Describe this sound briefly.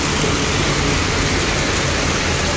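Heavy downpour of rain on a flooded road and standing water: a loud, steady hiss.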